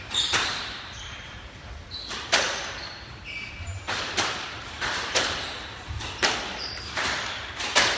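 Squash rally: the ball cracking off rackets and the court walls in sharp hits, unevenly spaced from half a second to two seconds apart, with brief shoe squeaks on the wooden court floor.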